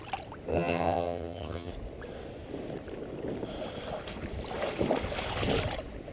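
Shallow creek water sloshing and splashing around a steelhead held by the tail in the current, over the steady rush of the flowing creek. The splashing comes in uneven swells, one rising a little under a second in.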